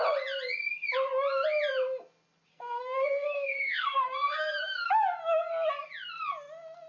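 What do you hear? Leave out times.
West Highland White Terrier howling.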